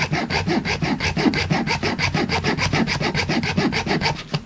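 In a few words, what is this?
hacksaw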